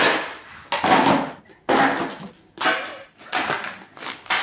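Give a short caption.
Boxed radio gear and supplies dropped one after another onto a steel-topped workbench: more than a dozen sharp impacts at a fairly even pace, each dying away quickly.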